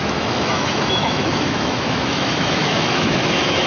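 Steady city street noise: road traffic running continuously with a faint background of voices.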